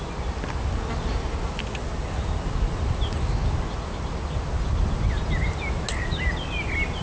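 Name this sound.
birds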